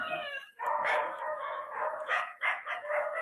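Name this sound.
dog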